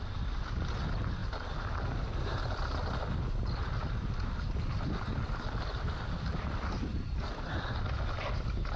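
Mountain bike riding fast down a dirt singletrack: steady rush of wind on the microphone mixed with the tyres rolling and skimming over the dirt, with small knocks from bumps in the trail.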